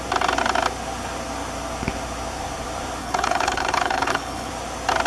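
Video camera's zoom or focus motor running in three short bursts of fine, rapid rattling whir, the middle one about a second long.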